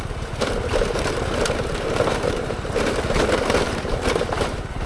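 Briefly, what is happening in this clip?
Rental motor scooter being ridden at low speed on rough concrete.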